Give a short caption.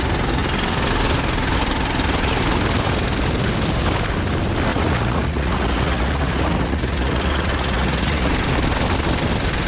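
Go-kart engine running hard at speed, heard from on board the kart; the sound dips briefly a few times along the way.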